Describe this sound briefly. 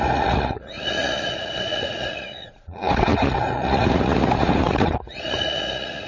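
Slow, heavy breathing through underwater breathing gear, heard underwater.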